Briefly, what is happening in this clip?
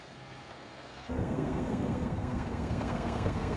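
Loud vehicle engine noise across several clips.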